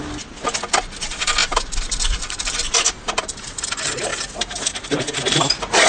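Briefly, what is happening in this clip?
Irregular metal clicks, scrapes and rattles as the steel welding cart's handle and its clamp lever are worked by hand.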